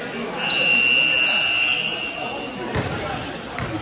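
A basketball bouncing on a sports-hall floor: one clear thud about three seconds in and a lighter one near the end, echoing in the large hall. Voices murmur in the background, and a faint steady high-pitched tone runs for about two seconds near the start.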